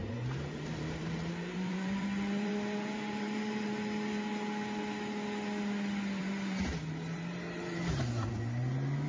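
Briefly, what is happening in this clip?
Electric centrifugal juicer motor starting up, rising in pitch to full speed and running with a steady whine.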